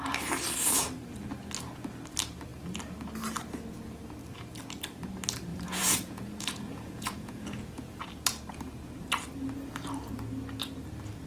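Close-miked eating of cake: a forkful of mango graham cake taken into the mouth and chewed, with soft wet mouth clicks and smacks. The loudest bites come in the first second and again about six seconds in.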